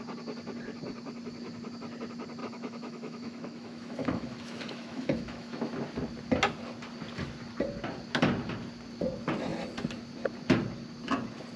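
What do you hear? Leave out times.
Dog panting rapidly close to the microphone.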